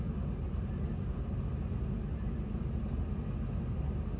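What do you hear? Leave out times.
NI Railways Class 3000 (CAF C3K) diesel multiple unit running, heard from on board: a steady low rumble of the underfloor diesel engines and wheels on the track.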